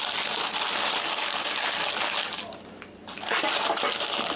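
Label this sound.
paper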